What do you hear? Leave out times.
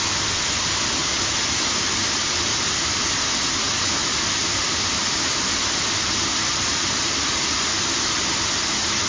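Dry grain streaming from a 12-ton Opico grain dryer's discharge chute onto a heap in the grain store while the dryer's elevator runs, making a loud, steady hiss.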